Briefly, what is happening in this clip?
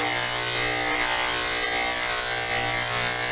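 Cordless electric dog-grooming clipper running with a steady buzz as it clips the coat on a dog's rear leg.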